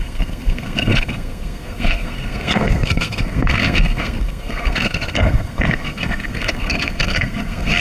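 Footsteps scuffing on gritty sandstone trail, an irregular step every half second to a second, with wind rumbling on the microphone.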